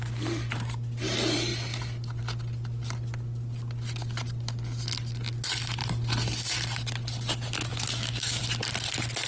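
Pokémon booster pack's foil wrapper being handled and torn open: soft rustling at first, then a run of sharp crinkling crackles from about five and a half seconds in. A steady low hum sits underneath.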